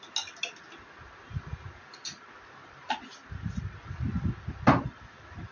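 Steel dishes and cutlery clinking as they are handled: scattered light clinks, a louder one about four and a half seconds in, with dull knocks of handling just before it.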